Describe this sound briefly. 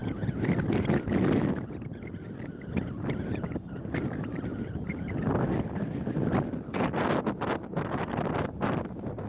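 Wind buffeting the microphone in uneven gusts, a loud rumbling noise.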